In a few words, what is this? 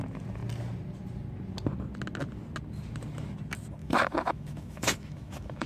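hand tools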